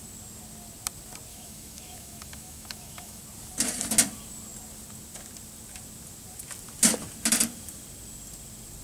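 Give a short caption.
Veterinary supplies being handled by gloved hands: scattered clicks, taps and short rustles of syringes, vials and plastic packaging.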